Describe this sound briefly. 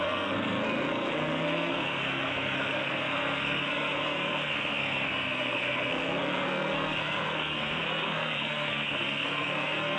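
Motorcycle engine heard on board, its pitch falling and rising again and again as the rider eases off into tight bends and accelerates out of them.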